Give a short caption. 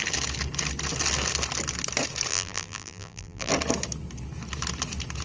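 Wrapping paper being unwrapped by hand, crinkling and rustling on and off, with some tearing.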